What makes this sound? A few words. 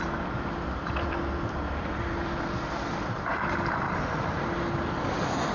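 skis on snow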